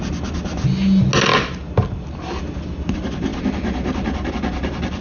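A short clink of a brush or pencil knocking against a hard surface, about one and a half seconds in, followed by a lighter tap half a second later.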